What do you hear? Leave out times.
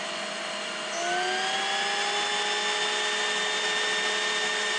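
An electric motor running steadily with a whine.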